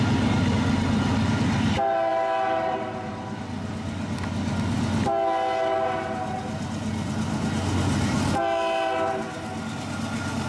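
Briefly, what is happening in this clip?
Union Pacific diesel locomotives approach at the head of a coal train, their engines rumbling louder and louder.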